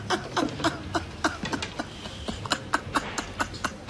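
Laughter in short, rhythmic bursts, about three or four a second, quieter than just before.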